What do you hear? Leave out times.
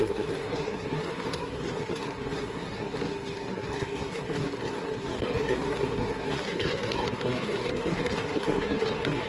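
Gravel bike tyres rolling over a loose gravel track, a steady crunching rattle with wind on the microphone and a steady hum running underneath.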